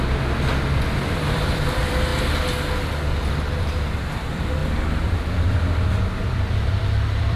Sec., Tailin Rd., Taishan Dist. - Traffic sound
bird sound, Traffic sound